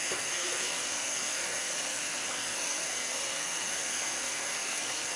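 A steady, even rushing hiss.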